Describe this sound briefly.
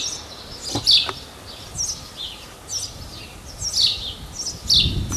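Small birds chirping.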